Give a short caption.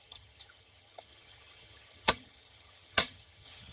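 Steady hand chopping: sharp strikes of a blade or stick on wood against a rock.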